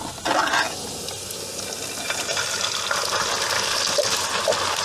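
Eggs and baked beans frying in a wok pan: a soft, crackling sizzle that grows gradually louder, with a few light clicks.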